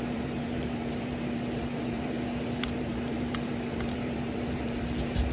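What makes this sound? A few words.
screwdriver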